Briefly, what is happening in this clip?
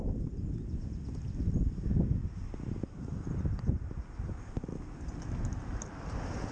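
Wind buffeting a small action camera's microphone: a loud, irregular low rumble, with a few knocks from the camera being handled.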